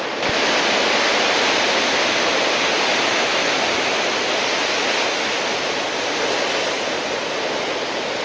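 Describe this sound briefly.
Heavy typhoon swell breaking and washing toward the shore.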